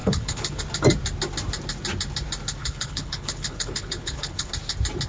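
A small motor running steadily: an even ticking of about eight a second over a low hum, with a few faint knocks.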